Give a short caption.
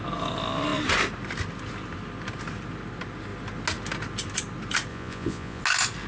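Scattered sharp clicks and taps of a laptop's plastic case being handled and turned over on a workbench, about eight in all.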